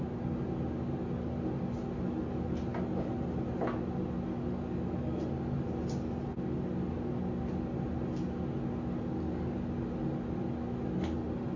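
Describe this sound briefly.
A steady mechanical hum, with a few faint clicks and taps scattered through it.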